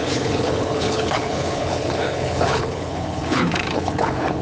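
A steady mechanical hum, with one sharp click about one and a half seconds in and a few short scuffing knocks near the end.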